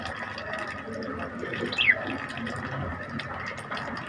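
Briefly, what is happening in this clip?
Water trickling steadily from a small hose into a bird cage's water dish, set out as a bath for pet parrots.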